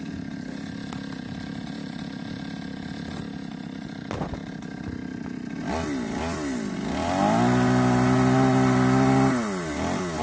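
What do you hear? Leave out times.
Two-stroke gasoline chainsaw idling steadily.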